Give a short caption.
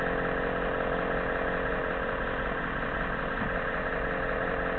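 RC model truck's engine-sound module playing a steady truck-engine idle.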